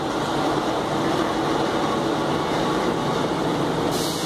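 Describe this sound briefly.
Juice filling line running.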